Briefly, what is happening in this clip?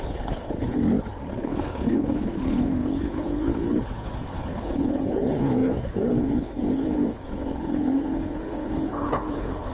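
Two-stroke KTM 250 EXC enduro motorcycle engine, revving up and down over and over as the rider works the throttle over rough off-road ground.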